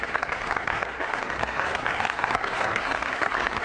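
Audience applause: many hands clapping steadily, with no let-up.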